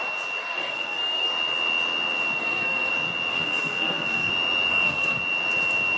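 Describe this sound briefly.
Fire brigade aerial platform truck running, a steady engine and hydraulic drone with a continuous high-pitched tone over it.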